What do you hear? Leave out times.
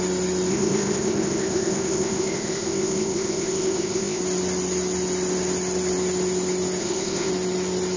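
Machinery in a fertilizer workshop running with a steady hum.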